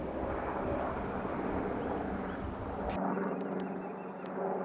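Sikorsky UH-60 Black Hawk helicopter's rotor and engine noise, mixed with wind buffeting the microphone. About three seconds in, the sound cuts abruptly to a thinner, steadier recording without the low rumble.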